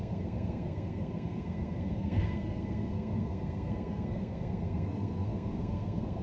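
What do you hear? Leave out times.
Cabin noise inside a Bombardier-built Queensland Rail NGR electric multiple unit: a steady hum of air conditioning and running gear.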